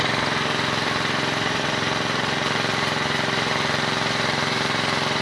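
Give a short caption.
Tubewell pump engine running steadily, together with water gushing out of the outlet pipe and splashing down.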